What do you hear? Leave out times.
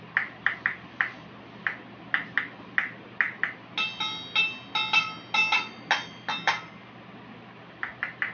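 Small toy bell held in a rose-ringed parakeet's beak, shaken so that it rings in several bursts of quick clinks.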